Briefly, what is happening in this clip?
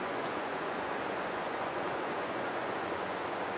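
Steady rush of flowing river water, an even hiss with no change in level.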